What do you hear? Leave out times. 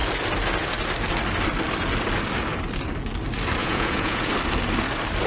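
Heavy rain pelting the roof and windshield of a moving car, heard inside the cabin, mixed with the hiss of tyres on the wet road.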